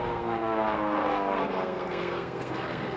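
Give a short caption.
SIAI-Marchetti SF.260's six-cylinder Lycoming piston engine and propeller droning as the aircraft pulls up into a steep climb.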